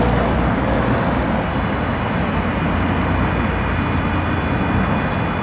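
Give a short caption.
A model rescue boat's small electric winch motor whining steadily as it reels in the tow line.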